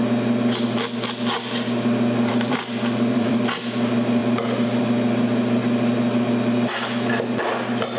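Chef's knife slicing a fennel bulb on a wooden cutting board: irregular chops and taps of the blade against the board, over a steady low hum.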